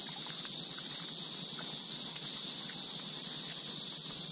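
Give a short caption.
Steady high-pitched drone of summer insects, unbroken throughout.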